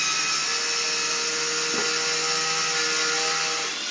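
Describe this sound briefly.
Electric motors of a Lego Technic 42100 Liebherr R 9800 excavator model whining as its boom, stick and bucket move.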